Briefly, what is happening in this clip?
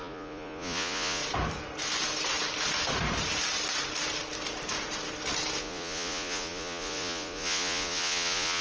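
Kitchenware clattering: pots, a bowl and utensils knocked and set down in a string of separate clanks, with stretches of running tap water as baby spinach is rinsed, over a steady low hum.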